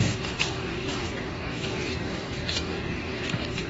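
Football trading cards being thumbed off a stack in the hand one at a time: a few faint, irregularly spaced flicks and slides of card stock.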